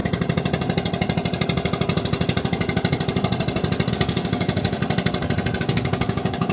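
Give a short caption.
Boat engine running steadily, with a fast, even pulse.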